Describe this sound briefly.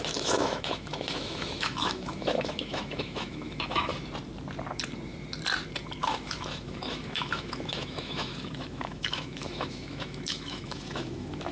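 Close-miked eating of noodle soup with raw vegetables: steady chewing and crunching with many small clicks.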